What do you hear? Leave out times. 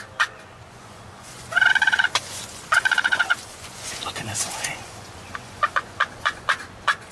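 Wild turkey calling.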